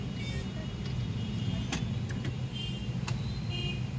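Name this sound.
level crossing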